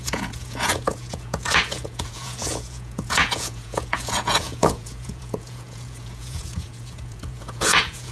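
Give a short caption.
Kitchen knife chopping peeled butternut squash into cubes on a plastic cutting board.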